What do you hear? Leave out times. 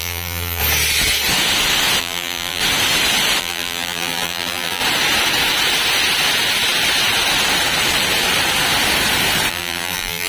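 Borewell drilling rig running, with a steady, loud hiss of air and spray blowing out of the bore.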